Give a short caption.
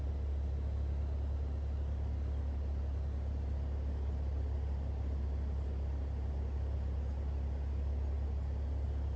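Cessna 172 Skyhawk's piston engine and propeller running at low taxi power, heard from inside the cabin as a steady low drone.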